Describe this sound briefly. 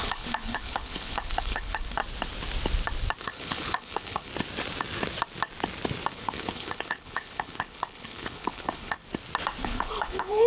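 Whole shrimp sizzling on a flat stone heated over a wood fire: a steady hiss with many sharp pops and crackles scattered through it.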